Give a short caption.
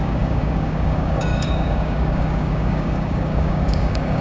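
Large wooden structure burning: a steady low roar of the fire.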